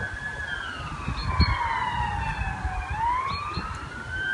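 A faint siren wailing. Its pitch sinks slowly for about three seconds, then climbs back up near the end.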